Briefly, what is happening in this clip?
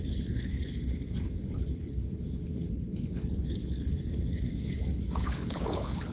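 Water sloshing and lapping against a small boat over a low wind rumble.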